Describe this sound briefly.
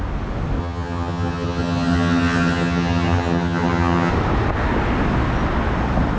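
Road traffic at a busy city crossing: cars and double-decker buses passing, a steady rumble of engines and tyres.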